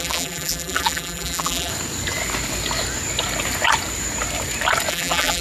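Baird's tapir rooting and feeding with its snout in pine-needle litter: scattered short snuffles, clicks and crunches of chewing, a few louder ones about three and a half seconds in and again near the end.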